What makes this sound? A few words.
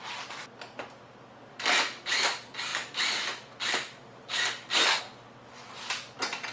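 cordless drill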